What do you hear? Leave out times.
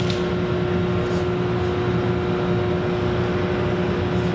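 Steady machinery hum with a constant mid-pitched tone, heavy industrial plant running.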